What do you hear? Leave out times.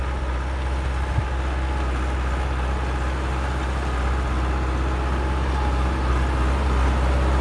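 Massey Ferguson 385 tractor's four-cylinder diesel engine running steadily under load while pulling a cultivator through the soil, growing steadily louder as the tractor draws near.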